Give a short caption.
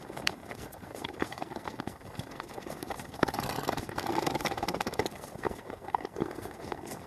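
Hand screwdriver driving wood screws through a pallet-wood table frame into the top: faint, irregular scraping and ticking as the screws turn into the wood.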